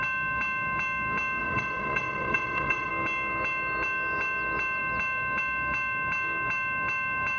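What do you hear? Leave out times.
A railroad crossing bell rings steadily while a Sounder commuter train sounds its horn chord in several long blasts as it nears the crossing. The last blast, the loudest, comes as the double-deck passenger cars roll past.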